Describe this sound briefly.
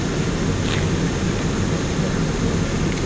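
Steady low rumble of an engine running, with faint voices in the background.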